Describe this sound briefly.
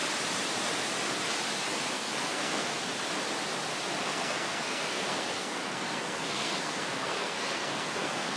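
Waterfall rushing steadily, an even, unbroken hiss of falling and splashing water.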